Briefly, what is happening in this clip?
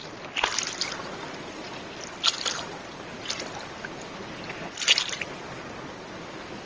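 Floodwater flowing among tree trunks.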